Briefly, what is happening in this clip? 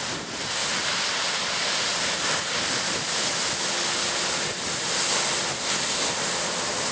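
Wind buffeting the microphone over the steady wash of the open sea.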